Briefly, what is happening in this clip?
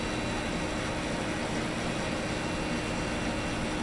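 Steady, even hiss with a faint hum underneath and nothing else happening: the background noise of the recording.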